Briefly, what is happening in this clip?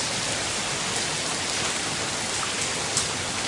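Exterior rain ambience in a residential area: a soft, steady hiss of falling rain with a few sharp single drop ticks standing out.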